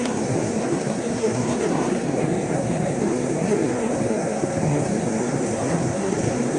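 Steady rush of a river flowing past a stony bank, an even noise with no breaks, with a steady high hiss on top.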